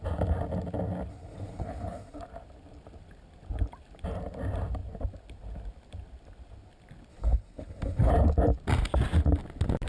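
Water moving around a camera in an underwater housing: muffled swishing that swells and fades, then turns into loud, irregular sloshing and splashing near the end as the camera comes up just under the surface.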